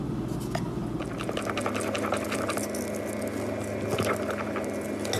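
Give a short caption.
Wooden spatula stirring whipped cream into cream cheese in a glass bowl.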